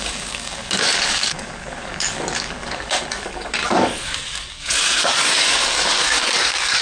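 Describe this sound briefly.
Surf clams stir-frying in a pan: a sizzle with the shells clinking and scraping against the pan and spatula.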